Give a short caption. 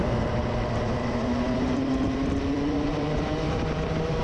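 Two-stroke racing kart engine running hard under load.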